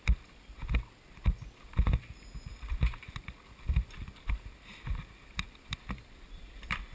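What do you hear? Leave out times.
Mountain bike riding over a bumpy dirt singletrack, the bike rattling and thumping irregularly over roots and ruts.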